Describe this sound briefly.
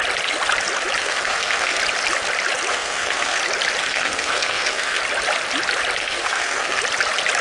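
Aquarium bubbling: a steady, dense stream of small bubbles in water, with no pauses or changes.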